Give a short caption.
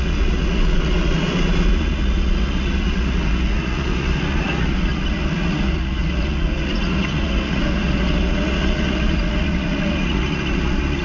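John Deere 8430 tractor's six-cylinder diesel engine running steadily under load while pulling a cultivator.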